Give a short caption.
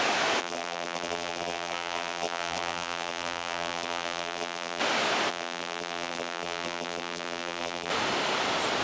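Sea surf breaking and washing over the rocks below the cliffs.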